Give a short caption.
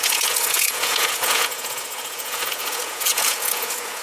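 Hand socket ratchet clicking and steel parts clinking as cap screws are tightened into the steel plates of a homemade shaper's body. A series of quiet, irregular clicks and clinks.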